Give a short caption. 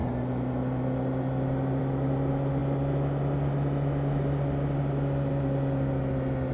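Honda CBR600RR's inline-four engine running under light, steady throttle while riding, heard from the rider's helmet over wind and road noise. Its note rises gently.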